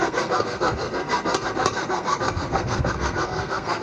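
Quick, even rubbing strokes, several a second, as the glued foam surround of a loudspeaker is rubbed down by hand around the frame's rim to press the adhesive into a firm bond.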